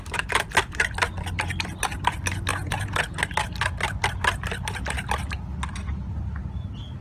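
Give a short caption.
Metal spoon beating duck eggs in a stainless steel bowl.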